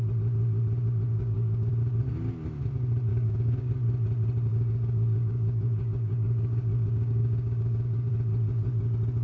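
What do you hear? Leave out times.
Polaris snowmobile engine running loudly and steadily at idle just after starting.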